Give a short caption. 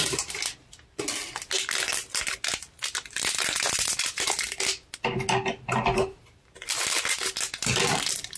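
Thin plastic bag crinkling and tearing in long crackly bursts as it is handled and peeled open from a lump of pink slime.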